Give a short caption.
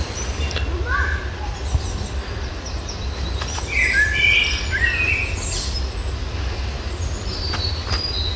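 Songbirds singing in woodland.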